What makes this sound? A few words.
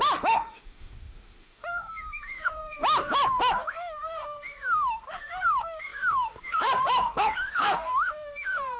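dog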